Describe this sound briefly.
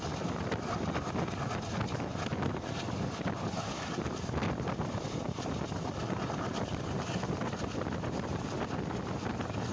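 Passenger train running at speed, heard from an open coach window: a steady rush of wind on the microphone over the rumble of the wheels on the track, with occasional faint clicks.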